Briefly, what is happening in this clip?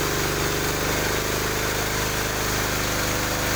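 Portable band sawmill running.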